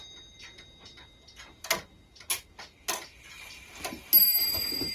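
Rack-and-snail striking clock movement ticking faintly, with a few louder clicks about two to three seconds in. About four seconds in, the hour strike begins with a ringing stroke as the minute hand reaches twelve, so the strike now comes on time.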